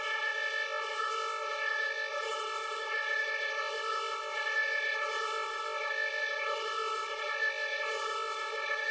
Finally the well known sound of a fire truck siren going.
Hosingen, Einsatzzentrum, Feuerwehrsirene
Schließlich das allseits bekannte Geräusch des Martinshorns.
Hosingen, centre d'intervention, sirène d'un camion de pompiers
Et enfin, le bruit bien connu de la sirène d’un camion de pompiers qui part.